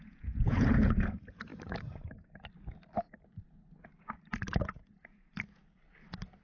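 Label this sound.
water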